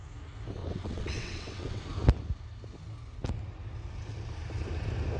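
Wind rumbling on the microphone, a steady low rumble, broken by two sharp clicks a little over a second apart.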